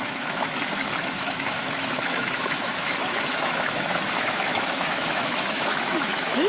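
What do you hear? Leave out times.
Whole turkey lowered into 350-degree oil in a deep-fryer pot.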